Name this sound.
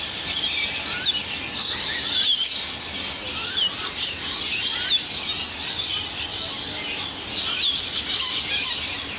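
birds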